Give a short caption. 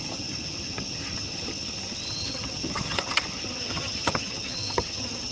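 Steady high-pitched drone of an insect chorus in jungle.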